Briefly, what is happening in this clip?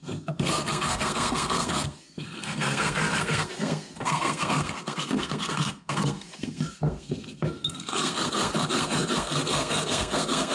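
Rust being scrubbed by hand off the metal cap of a vintage hand-crank ice cream freezer.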